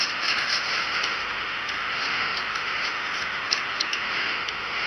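Steady rush of a flowing creek, with scattered small clicks and rustles from handling on the bank, a couple of sharper ones a little before the end.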